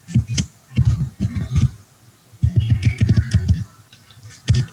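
Computer keyboard keys being typed: quick clusters of light clicks and knocks, broken by short pauses.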